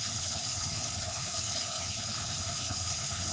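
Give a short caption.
Tractor engine driving an air compressor, running steadily.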